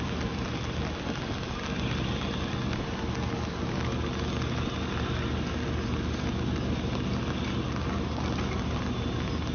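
Large passenger ship's diesel engines droning steadily at a low pitch as the vessel moves slowly through the harbour, under a constant hiss of wind and water.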